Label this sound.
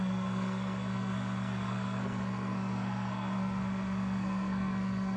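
router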